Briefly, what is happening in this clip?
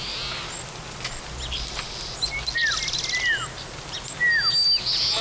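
Small birds singing and calling: repeated high trills and several short falling whistles, with a low rumble on the microphone that comes and goes.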